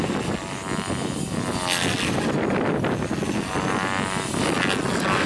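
Align T-Rex 500 electric RC helicopter flying: its rotor and motor whine rises and falls twice as it manoeuvres, over heavy wind rumble on the microphone.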